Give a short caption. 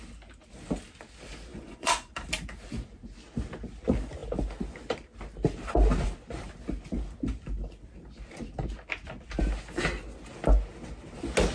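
A Silver Cross Clic compact stroller's frame being unfolded slowly by hand for the first time: scattered clicks, rattles and knocks from its joints and latches.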